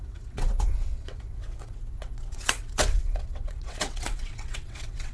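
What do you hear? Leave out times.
Trading card packaging being unwrapped and handled: foil and plastic wrap crinkling, with many sharp clicks and taps from the card-stock pack box, over a steady low hum.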